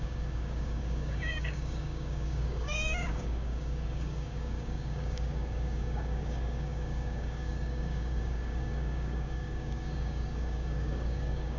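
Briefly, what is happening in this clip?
Dilute calico cat meowing a few times.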